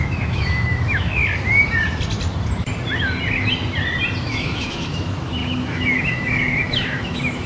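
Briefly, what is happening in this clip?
A chorus of many small songbirds chirping and whistling at once, dense and unbroken.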